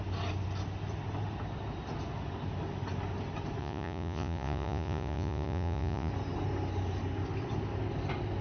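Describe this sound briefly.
Kobelco SK200 hydraulic excavator's diesel engine running steadily under load as it digs and lifts dirt, a continuous low drone. A few short knocks sound now and then.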